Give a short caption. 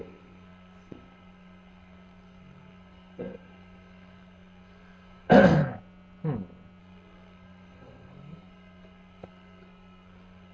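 Steady electrical hum on the recording, under a run of short crinkling and rustling clicks as foil card-pack wrappers and trading cards are handled.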